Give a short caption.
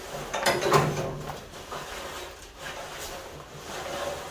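Stiff bristle brush scrubbing dirt and loose rust off a rusted 1948 GMC pickup's steel tailgate in a run of irregular scraping strokes.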